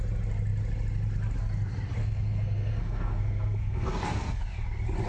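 KTM 1290 Super Duke GT's 1301 cc V-twin idling steadily through its unmodified stock exhaust. A brief throttle blip comes a little over three and a half seconds in.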